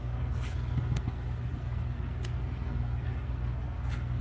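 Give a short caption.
Steady low hum under scattered light clicks and knocks of brake shoes and their hardware being handled and set in place on a truck drum-brake assembly.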